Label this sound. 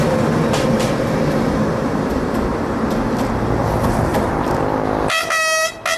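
freight train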